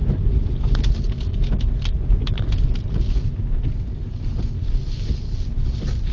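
Low rumble of wind buffeting a phone microphone over road traffic noise, with a run of light clicks and taps about half a second in.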